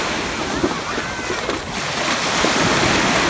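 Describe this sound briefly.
Sea water washing in the shallows at the beach edge, a steady surf hiss, with faint children's voices.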